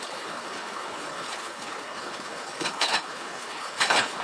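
Steady rush of running stream water, with short clusters of clattering metal knocks about three and four seconds in as a black frying pan is handled and shifted on a portable gas cassette stove.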